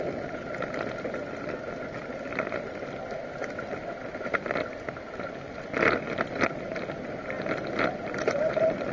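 Bicycle riding on asphalt, heard from a camera on the bike: a steady rushing of tyre and wind noise, with a few sharp clicks and rattles, the loudest about six seconds in.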